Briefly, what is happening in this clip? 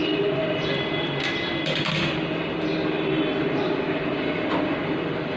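Pliers and wire strippers clicking while the motor's lead wires are stripped and twisted.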